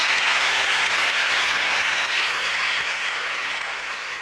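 Audience applauding, a steady dense clapping that slowly dies down toward the end.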